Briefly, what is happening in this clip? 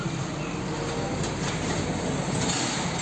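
Diesel engine of a Hino tractor unit running as it tows an empty car-carrier trailer across the road, with steady road noise, growing a little louder as it comes past.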